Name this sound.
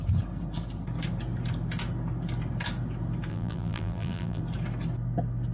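plastic bag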